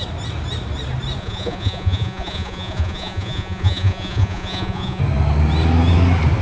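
Motorcade of police motorcycles and cars passing at low speed, their engines a low rumble that grows louder about four and a half seconds in. A bird chirps over it, short high calls about twice a second.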